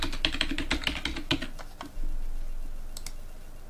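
Rapid typing on a computer keyboard, a quick run of keystrokes lasting about a second and a half as a password is entered, then two lone clicks near the end.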